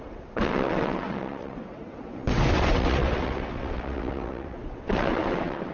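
Aerial firework shells bursting overhead: three sharp booms about two seconds apart, each trailing off in a long fading rumble.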